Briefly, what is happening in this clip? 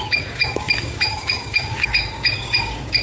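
Squirrel giving its alarm call.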